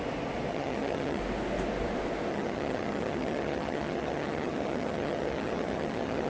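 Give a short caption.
Steady whooshing fan noise from a Corsair One i500 gaming PC under load, its intake fans spinning at about 2000 RPM. The system is heard both with Noctua NF-F12 25 mm fans and with its stock 15 mm slim fans, and the two sound almost the same, at around 47 decibels.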